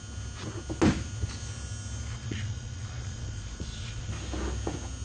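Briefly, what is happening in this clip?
Handling of a hand-held pressure-vacuum pump tester and fuel line on a metal workbench.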